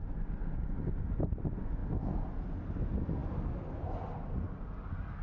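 Steady road and engine rumble of a moving car heard from inside the cabin, with wind noise on the microphone.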